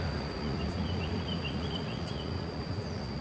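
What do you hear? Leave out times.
Ambience of an outdoor tennis court.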